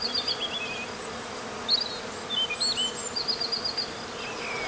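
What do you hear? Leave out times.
Bees buzzing in a steady drone as they forage on cherry blossom, with small birds chirping in short high calls throughout.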